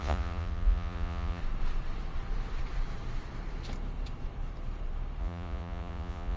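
Steady low rumble of a car's tyres and engine on the road, heard from inside the cabin, easing off a little after about three seconds. A few faint clicks are heard near the start and at about four seconds.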